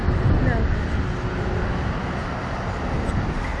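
Steady wind noise buffeting the onboard camera's microphone as the swinging ride capsule moves through the air, deepest in the low end, with a faint voice near the start.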